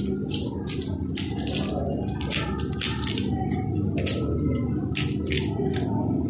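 Moist potato kabab mixture squelching and clicking in irregular little bursts as it is pressed and patted into a flat patty between plastic-gloved hands. A steady low hum sits underneath.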